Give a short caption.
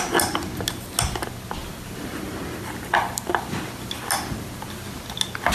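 Adjustable wrench clicking and clinking against a faucet cartridge retaining nut and the chrome faucet body as it is fitted and turned to snug the nut.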